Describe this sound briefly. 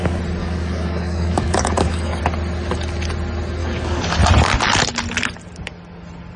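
Car engine idling with a steady low hum while the tyre rolls over objects on asphalt.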